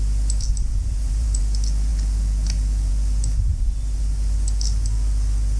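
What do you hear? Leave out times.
Scattered, irregular clicks of a computer mouse over a steady low hum.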